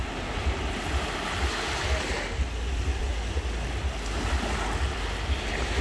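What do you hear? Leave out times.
Small sea waves breaking and washing up the shore.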